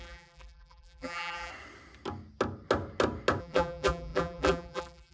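Rubber mallet tapping a pilot bearing into the rear of the crankshaft to seat it flush. After a short rustle, about ten quick blows at roughly three a second begin about two seconds in.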